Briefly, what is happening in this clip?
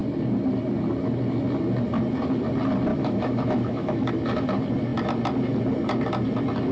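Underwater sound: a loud, steady low rumble with many short clicks and ticks scattered through it.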